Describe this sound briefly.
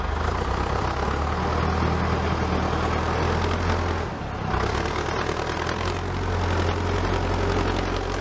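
Farm tractor's engine running as the tractor works a front dozer blade through a soil pile.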